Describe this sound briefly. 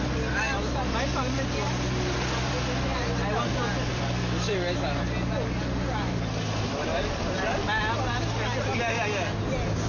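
Minibus taxi engine running, heard from inside the passenger cabin.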